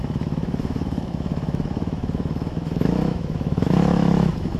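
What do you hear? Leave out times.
Dirt bike engine heard from on the bike.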